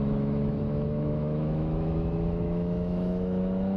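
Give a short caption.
Yamaha MT-09's three-cylinder engine through a replica Akrapovic exhaust, heard from the rider's seat under way.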